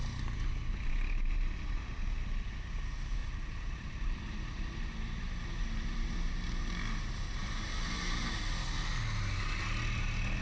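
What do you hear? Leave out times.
ATV engines running as quads ride a trail.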